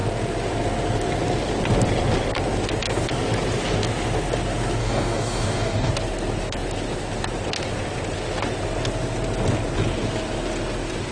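Car cabin noise while driving in the rain on a wet road: a steady low engine hum and tyre noise, with occasional sharp ticks scattered through it.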